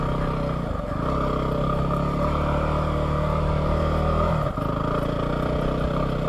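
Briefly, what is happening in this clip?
Yamaha WR250R dual-sport motorcycle's 250 cc single-cylinder four-stroke engine running steadily while the bike is ridden along a dirt trail.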